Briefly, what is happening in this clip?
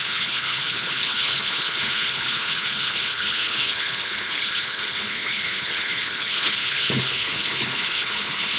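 Steady hiss of room noise.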